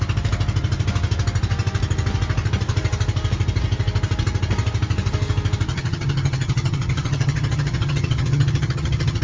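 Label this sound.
boat engine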